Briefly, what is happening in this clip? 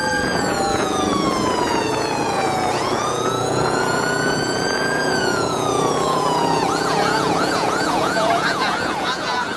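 Vehicle siren.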